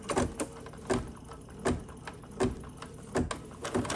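Embroidery machine clicking at a slow, even pace, about one click every three-quarters of a second.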